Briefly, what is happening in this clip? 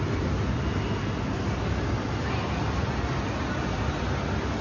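Loud, steady, low rumbling ambience of a busy shopping-mall atrium: crowd hubbub and building noise blended into one wash.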